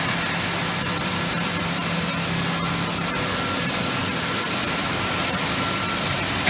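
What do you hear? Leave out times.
Steady factory background noise: an even hiss with a constant low hum and a few faint steady tones from running machinery.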